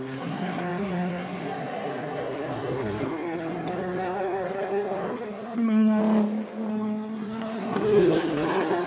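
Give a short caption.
High-performance car engines accelerating hard uphill. The pitch climbs steadily through each gear.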